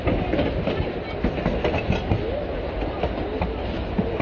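Narrow-gauge railroad passenger car rolling along the track: a steady rumble broken by irregular clacks and knocks from the wheels on the rails.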